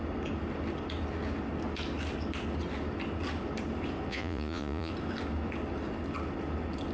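Mouthful of Sour Patch Kids cereal in milk being chewed, with irregular crisp crunches several times a second.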